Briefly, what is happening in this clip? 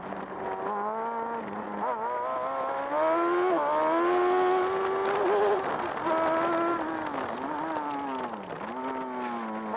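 Onboard sound of a Kalì Kart racing car's Honda engine, heard from the cockpit, revving hard and falling back over and over as the car accelerates and slows between slalom cones.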